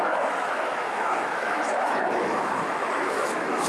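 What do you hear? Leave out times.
Aircraft noise from a nearby airport: a steady rushing that slowly fades. Small birds chirp and twitter over it in short spells.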